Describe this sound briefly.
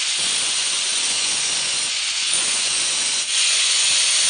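Scattered light metallic clicks and taps as a steel ring is handled.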